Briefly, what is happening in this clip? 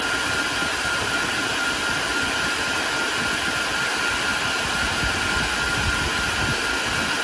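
Cooling fans of a Dell Compellent SCV2020 storage array running with a steady whir.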